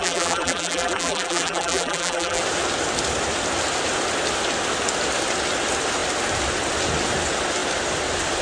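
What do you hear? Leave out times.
Heavy thunderstorm rain pouring down steadily, a constant even hiss of the downpour with no letup.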